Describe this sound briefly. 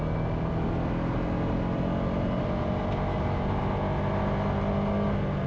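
Honda FourTrax Foreman ATV's single-cylinder engine running steadily at riding speed.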